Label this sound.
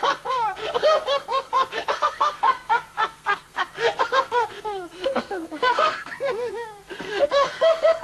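laughter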